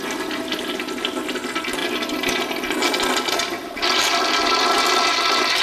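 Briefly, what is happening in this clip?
Kohler Dexter urinal flushed by a Sloan Royal low-consumption flushometer, rated at one gallon per flush.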